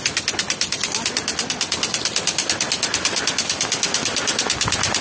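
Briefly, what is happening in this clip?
Impact sprinkler spraying water.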